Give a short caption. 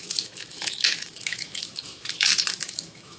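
A water-soaked bar of white soap being squeezed and crushed in wet hands, crumbling into mushy lumps with a run of crisp crackles and crunches.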